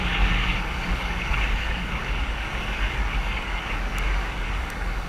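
Motorbike riding at steady speed: wind rushing over the on-board microphone over the engine's low, steady drone.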